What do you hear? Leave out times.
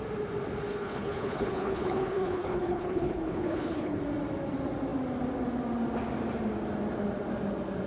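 Minsk Metro train pulling into the station.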